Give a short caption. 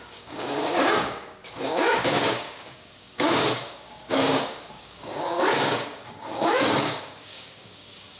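Toyota Corolla Altis car engine revved in short throttle blips, about eight in a row, each rising in pitch and dropping back to idle.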